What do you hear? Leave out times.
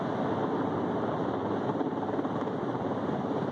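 Helicopter hovering overhead: a steady, loud rush of rotor and engine noise with a low, even hum underneath.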